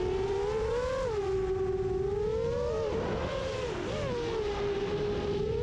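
Whine of a 7-inch FPV quadcopter's Emax Eco II 2806.5 brushless motors and HQ 7x3.5x3 three-blade props, the pitch rising and falling with throttle, with a dip and wobble about three to four seconds in. A rough rush of wind underneath.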